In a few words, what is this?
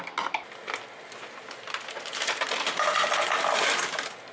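frying pan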